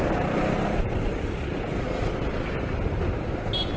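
Steady wind rush and engine noise from a Bajaj Avenger motorcycle on the move.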